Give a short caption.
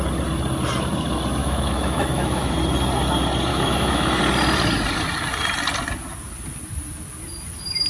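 Microlight trike's engine and pusher propeller running steadily as it taxis closer, growing a little louder.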